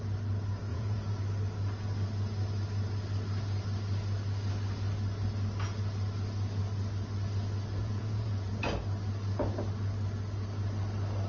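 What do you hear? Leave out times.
A beef fillet sizzling as it sears in a scorching hot frying pan with a little oil, over the steady hum of a cooker-hood extractor fan.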